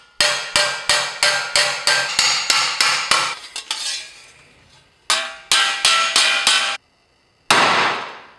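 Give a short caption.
Hammer striking a chisel on sheet steel, cutting armour plate along a marked line.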